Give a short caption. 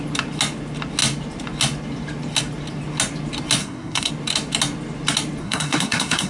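Spacebar and Shift keycaps on a Monstargear XO v2's stock, unlubricated stabilizers pressed by hand, clacking. It starts with fast tapping.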